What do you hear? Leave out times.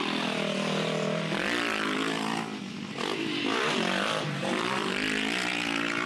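Motocross dirt bike engines revving up and down as the riders go round the track, the pitch rising and falling with each throttle change.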